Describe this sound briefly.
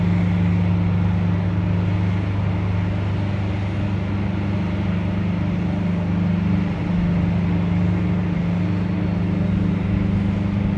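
Engine of a compact tracked aerial lift running steadily, giving a continuous low drone with a deep two-note hum.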